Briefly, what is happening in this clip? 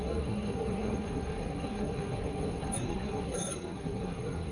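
Steady in-flight cabin drone of an Ilyushin Il-76 transport: its four turbofan engines make a constant hum with several fixed tones over a rushing noise.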